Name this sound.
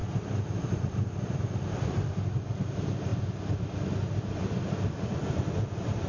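aircraft engine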